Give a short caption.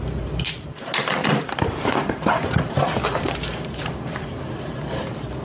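Plastic packaging and wrappers crinkling and rustling as items are unwrapped by hand, with scattered clicks and taps. The rustling comes in several bursts.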